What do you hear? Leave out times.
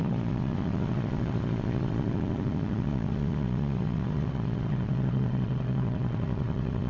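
Straight-piped Caterpillar C15 diesel of a Kenworth T800 semi pulling under way, heard from inside the cab.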